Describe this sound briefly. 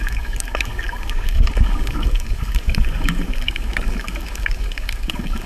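Underwater sound on a shallow coral reef, picked up by a submerged camera: a steady low rumble of moving water with many scattered sharp clicks and crackles.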